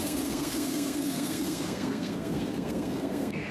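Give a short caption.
Steam-hauled coal train's wagons rolling past close by, with steady wheel-on-rail clatter.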